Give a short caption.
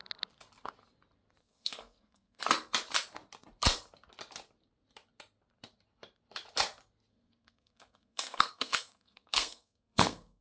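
APFG MCX gas blowback airsoft rifle with a VFC lower receiver, fired in single shots and in full-auto bursts: sharp cracks of the gas-driven bolt cycling. A few faint clicks come first. Four longer bursts of rapid fire follow later.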